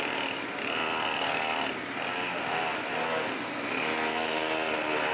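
Small-engine mini GP motorcycles revving up and easing off repeatedly as they ride, with a high, buzzy engine note rising and falling in pitch.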